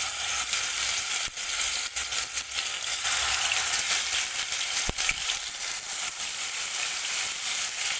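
Marinated chicken pieces sizzling as they are laid into hot oil in a kadai to fry. The sizzle starts suddenly as the first piece goes in and then holds steady, with a few light clicks.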